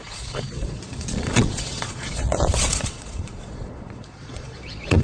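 Vehicle-to-load adapter plug being unlatched and pulled from an MG4's charging port, and the port closed: a light click about one and a half seconds in, some handling noise, then a loud quick burst of plastic knocks near the end.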